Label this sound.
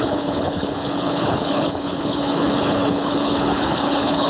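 hose spray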